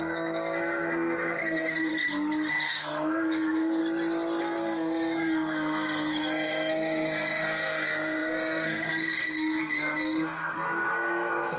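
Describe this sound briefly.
A car sliding on concrete under heavy wheelspin, its tyres squealing, while the engine is revved hard.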